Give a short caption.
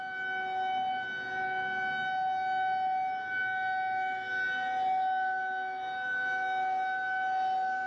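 Federal Signal 2001-130 rotating outdoor warning siren sounding the steady alert signal of a monthly test: one loud, unbroken tone that swells and fades a little as the horn turns.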